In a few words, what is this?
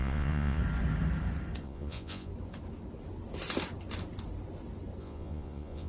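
book pages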